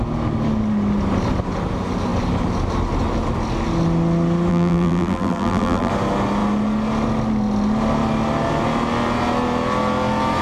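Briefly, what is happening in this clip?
Spec E30 BMW race car's engine at racing speed, heard from inside the stripped cockpit.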